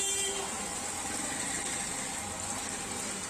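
Steady street traffic noise, with a short vehicle horn toot about a third of half a second in.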